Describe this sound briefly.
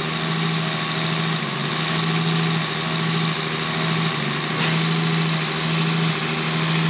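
Diesel injection pump test bench running a Bosch inline six-cylinder Mercedes injection pump during calibration.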